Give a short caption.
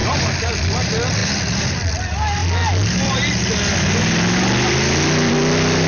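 Demolition derby cars' engines revving hard, the pitch rising and falling again and again as they push and ram one another, loud over a steady roar of noise.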